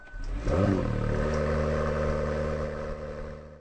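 A car engine revving up: its pitch climbs for about a second, then holds at a steady high rev and fades out just before the end.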